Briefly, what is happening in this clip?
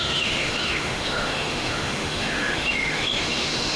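Morning birdsong.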